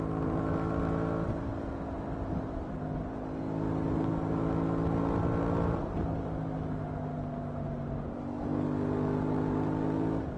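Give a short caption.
Aprilia Tuono 660's parallel-twin engine running under way.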